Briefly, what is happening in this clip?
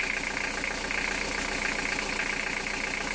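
Nanni turbo diesel marine engine, Toyota-based, running steadily with a knock. The owner traced the knock to injectors that needed refurbishing and valve clearances that were slightly out.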